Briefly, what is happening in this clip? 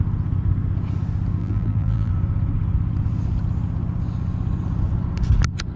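A steady low motor hum.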